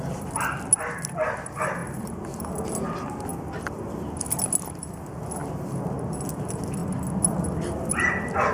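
Small dogs playing with toys, letting out a quick run of four short barks about half a second in and another short run near the end.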